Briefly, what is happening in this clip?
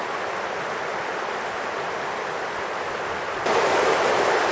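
Shallow river water rushing steadily over a stony bed.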